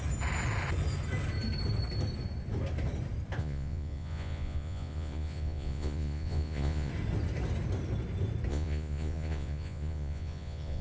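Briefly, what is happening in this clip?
Freight cars of a CSX welded-rail train rolling slowly past in reverse: a steady low rumble of wheels on rail with scattered thin squeals.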